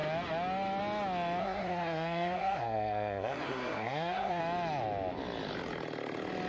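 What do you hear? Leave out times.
Stihl 023 two-stroke chainsaw cutting through logs.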